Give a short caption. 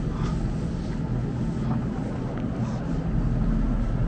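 Steady low rumbling ambience of a vast underground salt-mine hall, with a few faint soft ticks.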